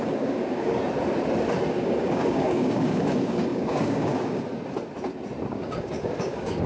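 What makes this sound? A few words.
train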